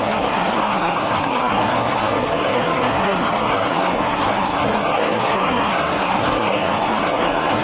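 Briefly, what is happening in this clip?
Ice pellets falling and striking the frozen ground, plants and the pellet-covered surface of a garden pond, a dense, steady hiss.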